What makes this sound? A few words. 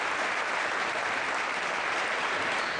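crowd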